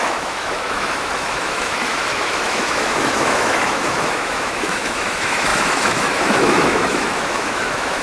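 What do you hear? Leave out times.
Sea waves washing against a rocky shore, a steady wash that swells louder a few times.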